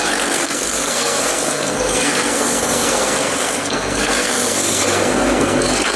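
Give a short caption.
Brake-shoe lining grinding machine running, rasping steadily as motorcycle brake shoes are fed through on its chain feed and their friction linings are ground down.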